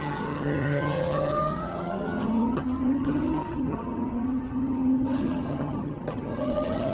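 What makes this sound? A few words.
car engine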